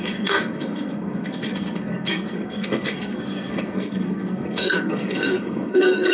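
Close-up eating-video handling and mouth sounds: a paper napkin wiped over the mouth, a sharp click a little under half a second in, then short sips through a straw from an aluminium drink can in the last couple of seconds.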